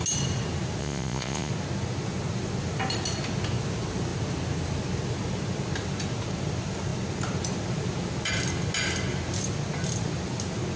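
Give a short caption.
Steel wrenches clinking against the nuts and bolts of a 4-inch pipe flange as the flange bolts are turned: about a dozen sharp metallic clinks at irregular intervals, some in quick clusters. A steady low hum runs underneath.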